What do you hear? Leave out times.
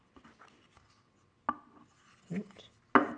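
Purpleheart wooden dice boxes being handled on a cloth-covered table: a few light taps.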